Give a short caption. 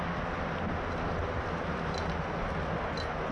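Steady rushing noise of a bicycle ride: wind on the camera microphone and tyres rolling on an asphalt path.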